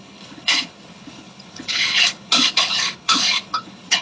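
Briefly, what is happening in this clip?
A metal spatula scraping and clinking against a stainless steel wok while ginger strips are stir-fried in hot oil, over a faint sizzle.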